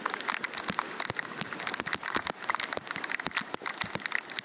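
Torrential rain: a dense patter of many sharp drop hits close by over a steady hiss, with floodwater rushing past beneath it.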